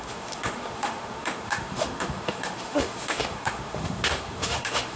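Table-tennis rally: the ball clicking off paddles and the table in a quick, even run of sharp knocks, about two to three a second.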